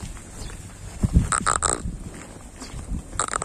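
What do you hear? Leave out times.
Sounds from a herd of Kankrej cattle.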